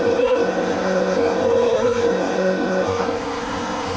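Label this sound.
hiss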